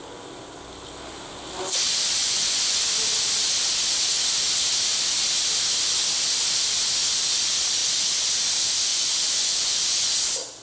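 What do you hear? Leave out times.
Stovetop pressure cooker hissing steadily with escaping steam.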